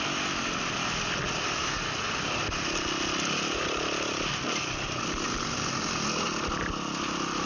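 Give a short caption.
Dirt bike engine running under way on a motocross track, its pitch repeatedly rising and falling as the throttle opens and closes.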